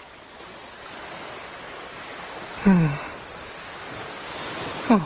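Steady wash of ocean waves, with a voice sighing twice, each a short sigh falling in pitch, about two and a half seconds in and again about two seconds later.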